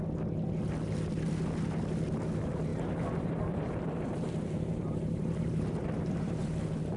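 Tour boat's engine running with a steady low hum, under heavy wind noise on the microphone and the wash of choppy sea.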